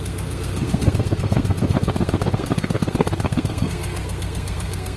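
Toyota Soluna's four-cylinder engine idling unevenly, heard at the tailpipe as a limping blub-blub exhaust pulse. About a second in the exhaust grows louder and choppier for around three seconds, then settles back. The misfire is one that the mechanic traces to a faulty spark plug lead on cylinder 2.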